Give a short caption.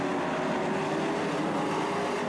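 Several racing pickup trucks' engines running at speed on a dirt oval, their tones overlapping.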